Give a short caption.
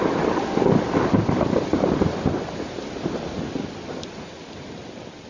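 A thunderstorm: thunder crackling and rumbling over steady rain.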